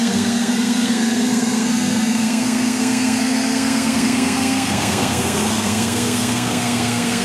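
Several six-wheel amphibious ATVs racing on a dirt track, their engines held at high, steady revs. The engine note drops a little about four and a half seconds in, then picks back up.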